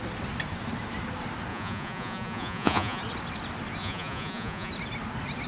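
Birds chirping over steady outdoor background noise, with one sharp knock about two and a half seconds in and a quick double knock near the end.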